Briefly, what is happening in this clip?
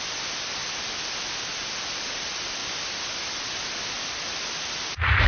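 Steady static hiss like a dead video signal, as the feed has cut out.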